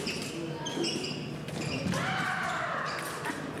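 Fencers' shoes squeaking and thudding on the piste, with a voice calling out.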